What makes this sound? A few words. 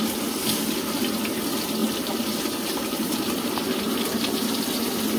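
frying fish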